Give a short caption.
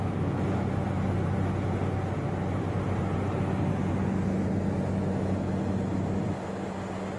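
GE H80 turboprop engine and propeller of a DHC-3 Otter running steadily, heard from inside the cockpit: a loud, even drone with a low propeller hum under it, shifting slightly a few times.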